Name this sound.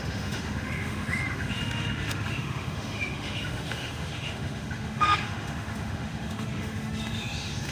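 vehicle horn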